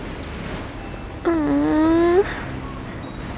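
A woman's brief wordless vocal sound, held for about a second near the middle, with a slightly rising pitch, over a faint steady background hiss.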